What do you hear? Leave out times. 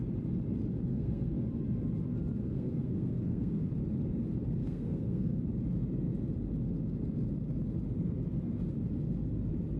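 Steady low cabin rumble of a Boeing 737-800 heard from a window seat over the wing: the CFM56 engines running as the airliner rolls along the ground.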